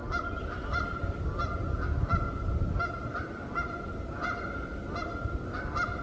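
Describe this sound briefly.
A flock of Canada geese honking without pause.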